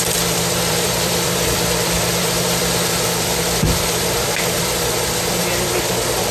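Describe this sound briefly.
Horse conch meat and vegetables sizzling in a frying pan over a steady hum.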